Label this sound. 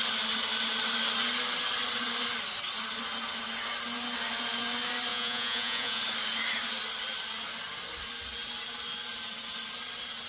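drone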